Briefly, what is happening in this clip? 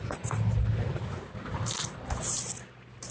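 Tape and plastic packaging being peeled and crinkled by hand in irregular crackles, with scattered sharp clicks and taps as a new tablet and its keyboard dock are handled.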